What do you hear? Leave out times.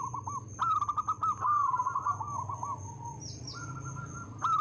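Zebra dove (local perkutut) singing steadily.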